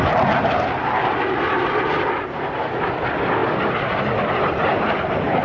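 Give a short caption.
Loud, steady jet noise from two F/A-18 Hornets flying past, each with twin General Electric F404 turbofan engines.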